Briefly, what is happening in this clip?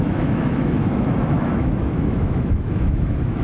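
C-17 Globemaster III's four turbofan engines at takeoff power during the takeoff roll and liftoff.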